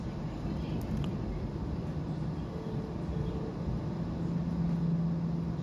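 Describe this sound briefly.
Hong Kong Light Rail car running, a steady low rumble heard from inside the car.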